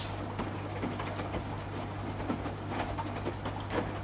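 AEG Lavamat Protex front-loading washing machine in the wash phase of a cold jeans programme: faint, irregular patter and small clicks of the wet load tumbling in the turning drum, over a steady low hum.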